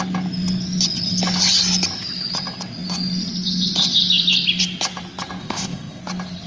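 Birds chirping and calling, with a steady low hum underneath that cuts off near the end, and scattered light clicks.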